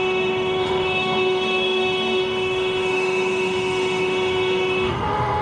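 Many vehicle horns sounding together in one long, steady blast over passing traffic, a commemorative salute. About five seconds in, most of them stop and a single higher-pitched horn carries on.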